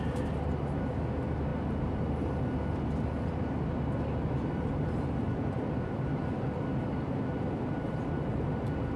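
Steady, loud drone of a jet airliner heard inside the passenger cabin: engine and air noise with a low hum and a faint steady whine.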